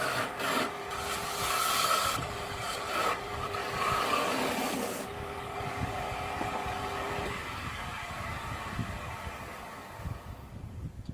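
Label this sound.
wood lathe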